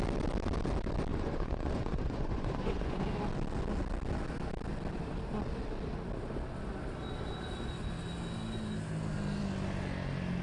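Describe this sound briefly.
Motorcycle engine running on the move, its pitch rising and falling through throttle and gear changes, under a heavy rush of wind on the microphone.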